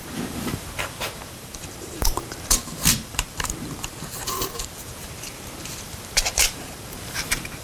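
Light handling clicks of a primer box and a plastic hand priming tool being worked at the bench: a few sharp clicks around two to three seconds in and two more near six and a half seconds in, with faint ticks between.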